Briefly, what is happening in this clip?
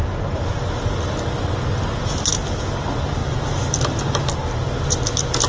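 Scattered light clicks of stainless steel tweezers handling a small surface-mount voltage regulator on a circuit board.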